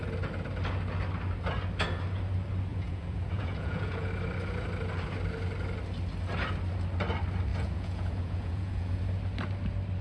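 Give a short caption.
High-reach demolition excavator working: its engine runs steadily underneath while the boom moves, with a faint whine now and then and scattered sharp knocks and cracks of the demolition work.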